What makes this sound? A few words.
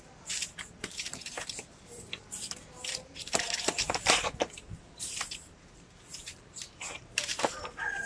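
rooster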